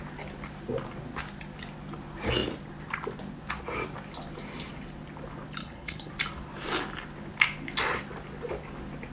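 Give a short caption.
Close-up biting and chewing of soft, fatty braised pork belly: irregular short mouth smacks.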